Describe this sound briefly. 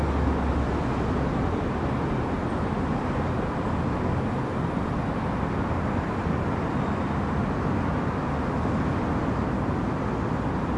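Steady noise of heavy expressway traffic.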